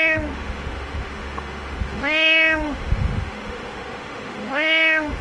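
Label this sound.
cat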